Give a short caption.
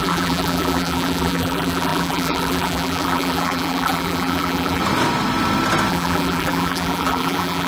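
Diesel engine of a JCB telescopic wheel loader running steadily while it works a silage grab bucket.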